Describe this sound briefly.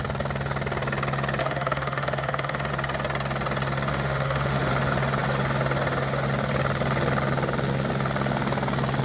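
Helicopter coming in low over a helipad, hovering and settling onto its skids: loud, continuous rotor beat with a fast, even pulse over a steady engine drone.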